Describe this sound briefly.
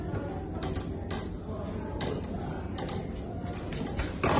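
Sharp snips and clicks of scissors cutting gauze and of handling on a hard bench top, irregular and spaced out.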